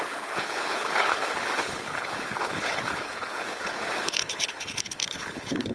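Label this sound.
skis on snow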